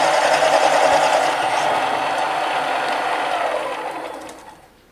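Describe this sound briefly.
Mini lathe running while a large twist drill in the tailstock drills into a spinning 50 mm cast iron bar: a steady whine from the machine mixed with the scraping noise of the cut.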